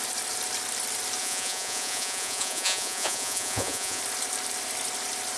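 Small borettane onions frying in a pan of olive oil and balsamic glaze, a steady sizzle throughout. A couple of light clicks come about halfway through, followed by a soft knock.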